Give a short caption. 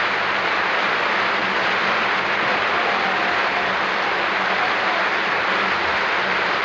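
Opera house audience applauding, a long, steady ovation with no orchestra or singing.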